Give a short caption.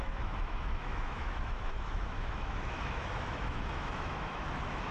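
Jet airliner engines, a continuous roar with a deep rumble underneath.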